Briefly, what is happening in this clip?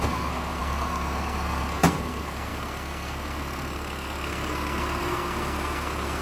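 Case 580 Super L backhoe loader's diesel engine running steadily while the loader arm and bucket are worked.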